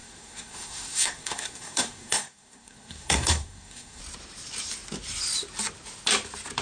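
Cardstock and craft tools handled on a tabletop: paper rubbing and shifting, broken by a few sharp clicks and knocks, the loudest about two seconds in and again about a second later.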